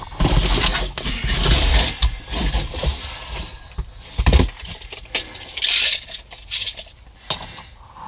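Scraping, rubbing and knocking as screws are driven through a mounting board into the wall studs, with one heavier knock about four seconds in.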